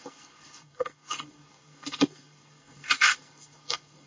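Light scattered taps and clicks from small craft pieces and tools being handled on a worktable, with a brief louder scrape about three seconds in, over a faint steady hum.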